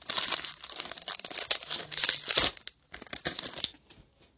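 Foil trading-card pack wrapper crinkling and tearing as it is ripped open by hand. The crackling thins out after about three seconds and stops about four seconds in.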